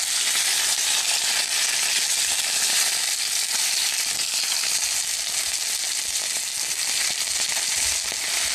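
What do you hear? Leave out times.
Whole trout frying in a hot stainless steel pan over a campfire: a steady, loud sizzle with a few faint crackles.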